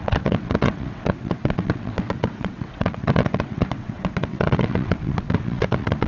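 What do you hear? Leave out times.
Daytime aerial fireworks bursting overhead.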